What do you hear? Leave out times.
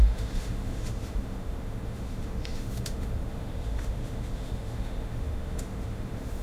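2017 Panini Chronicles baseball cards being handled and set down onto a stack on the table: scattered light clicks and taps.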